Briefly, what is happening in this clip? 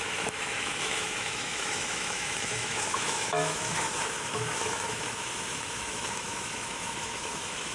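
Chicken halves and chopped onion sizzling in hot oil in a stainless steel pot as they are seared to a light golden colour. A wooden spoon scrapes and knocks against the pot while turning the pieces.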